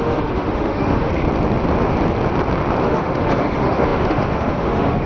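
Mountain bike tyres rolling over a gravel track with wind buffeting the bike-mounted microphone: a loud, steady rushing noise.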